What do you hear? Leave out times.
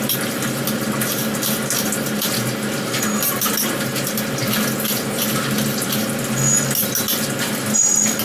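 Hands peeling boiled potatoes and crumbling them on a steel plate: irregular small clicks and taps of fingers and potato pieces against the metal, with soft wet squishing, over a faint steady hum.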